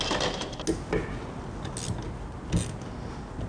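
Handling noise from an electromechanical totalisator display digit, with a few light clicks of metal parts as its small drive motor is fitted back onto the gear.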